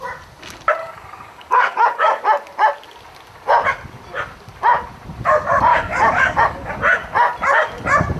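Dogs barking in quick runs of short barks, a few at a time at first and then almost without pause over the second half.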